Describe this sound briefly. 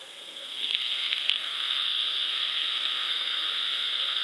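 Underwater noise heard through a GoFish camera's sealed housing.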